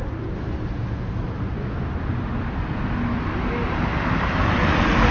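Street traffic noise: a motor vehicle passing, its tyre and engine noise swelling over the second half, over a low rumble of wind on the microphone.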